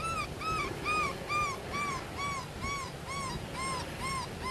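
Coyote-style whimpering: a string of about a dozen evenly spaced whining notes, each rising and then falling in pitch, about two a second.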